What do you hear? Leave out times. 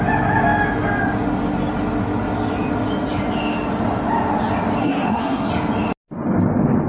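SMARTHOME AP-180 air purifier fan running steadily with a faint hum.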